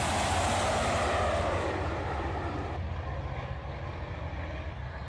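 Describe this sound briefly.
FGM-148 Javelin anti-tank missile firing.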